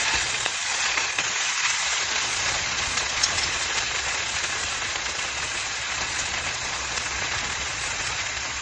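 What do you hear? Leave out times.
Food sizzling in a pan over a camp stove: a steady frying hiss.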